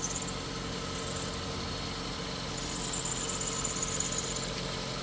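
Ford Figo's Duratec petrol engine idling steadily with no hunting, its misfire cured by a cylinder-head valve repair. An accessory drive belt squeals with a high 'chee chee' at the start and again from about three to nearly five seconds in.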